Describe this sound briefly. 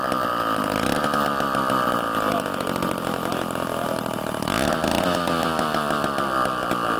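Old Sears two-stroke chainsaw catching and running, its engine speed repeatedly dropping and rising again as the throttle is blipped.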